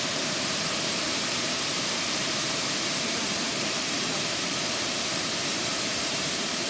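Amicalola Falls' white water rushing and splashing down the rock cascades close by: a steady, unbroken rush.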